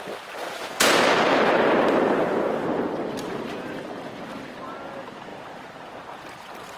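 A single shotgun blast about half a second in, followed by a long rolling echo that fades away over several seconds.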